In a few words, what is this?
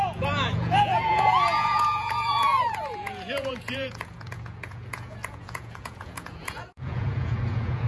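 bat hit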